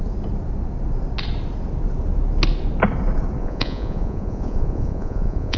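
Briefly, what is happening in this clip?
A series of about seven short, sharp swishing strokes, irregularly spaced, over a steady low rumble and hiss.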